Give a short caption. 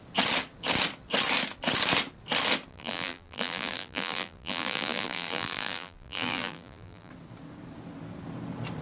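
Milwaukee M18 Fuel 2763-20 cordless impact wrench hammering in short trigger bursts on a two-jaw puller's forcing screw, pulling a tack-welded wheel bearing race off the hub.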